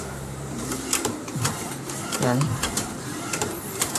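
DTF inkjet printer printing: the print-head carriage shuttles across with a steady motor whir, punctuated by several sharp clicks.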